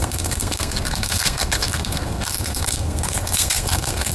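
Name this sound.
foil wrapper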